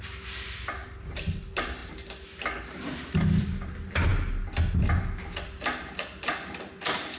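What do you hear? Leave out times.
Metal clicks and knocks as an Oliver 1850 tractor's hydraulic unit is worked loose from the transmission housing and lifted on a chain.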